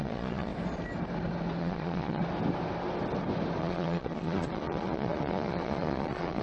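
Road traffic noise heard from inside a slowly moving car: a steady rumble and hiss, with a low hum that stops about two-thirds of the way through.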